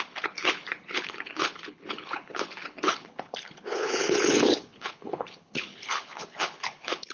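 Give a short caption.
A person eating close to the microphone: crunchy chewing and biting, a quick run of small clicks, broken by several longer, louder bursts of eating noise.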